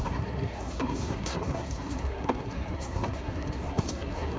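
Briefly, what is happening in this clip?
RGE-20 locomotive-hauled passenger train running at speed, a steady rumble with wheels clicking over rail joints.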